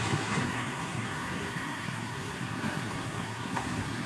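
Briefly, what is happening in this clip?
Two diesel tractors, one an NH Dabung 85, running hard side by side while dragging rear levelling blades through sandy soil.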